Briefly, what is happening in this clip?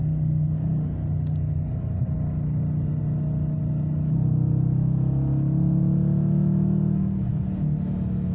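Dodge Challenger R/T's 5.7-litre HEMI V8 heard from inside the cabin, accelerating hard from about 35 to 70 mph.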